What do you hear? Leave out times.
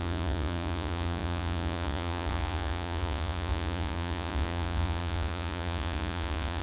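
Steady low rumble and hiss with a faint, slightly wavering hum, and no distinct events.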